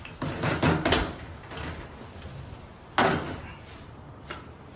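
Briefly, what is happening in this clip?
Hands working a small ball of pizza dough on a floured wooden board.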